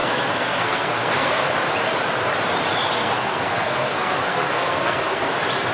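Steady forest ambience, an even hiss of outdoor background noise, with a brief high-pitched call about four seconds in.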